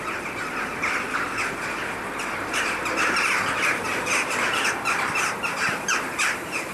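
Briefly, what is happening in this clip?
Birds calling.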